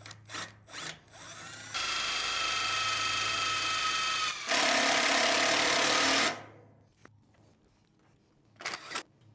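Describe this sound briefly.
Cordless drill running in several bursts.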